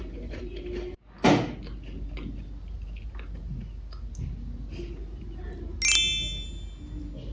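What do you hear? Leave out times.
A person chewing a biscuit, with faint mouth and crunch sounds.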